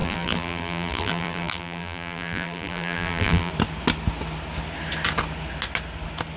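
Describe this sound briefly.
Plastic clicks and rattles of a Blu-ray case and disc being handled, a string of sharp separate clicks scattered throughout.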